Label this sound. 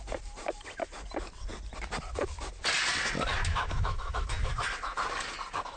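wild boar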